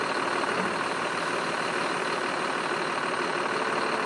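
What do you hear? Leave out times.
Diesel engine of a 2006 Sterling L8500 dump truck running steadily while its hydraulic hoist tips the dump body up, with a steady high whine over the engine.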